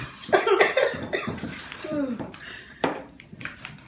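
Coughing in several short bursts, mixed with brief voiced exclamations.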